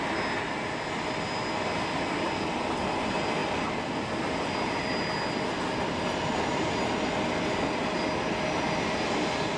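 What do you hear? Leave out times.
Airliner jet engines.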